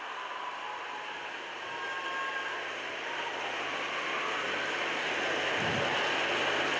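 Audience applauding, the clapping growing steadily louder.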